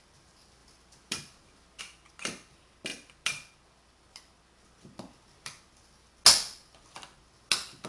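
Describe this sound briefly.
Tegu magnetic wooden blocks clicking together and being set down on a table: sharp, irregular wooden clicks, some in quick pairs and clusters.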